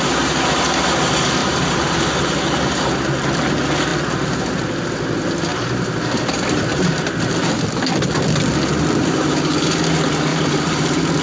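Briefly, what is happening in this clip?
Land Rover Defender engine running at low speed while the vehicle crawls over rough, muddy off-road ground, heard from inside the cab.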